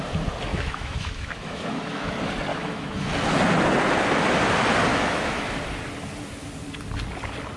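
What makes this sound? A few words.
waves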